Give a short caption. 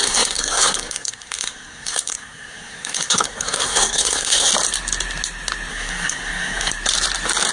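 Clear plastic packaging around a folded shirt crinkling and rustling as it is handled.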